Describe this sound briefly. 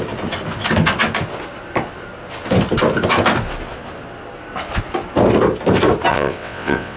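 Several short clusters of knocks, clicks and rattles from steel plate parts and a quick-grip bar clamp being handled and clamped on a workbench.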